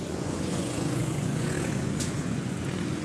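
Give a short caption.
Steady street traffic noise from passing cars.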